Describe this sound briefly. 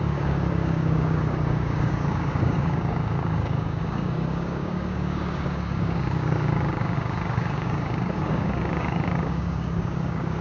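Motor scooter engine running at low speed in traffic, its pitch rising and falling with the throttle.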